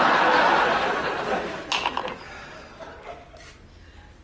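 Studio audience laughing, loudest at the start and dying away over about three seconds.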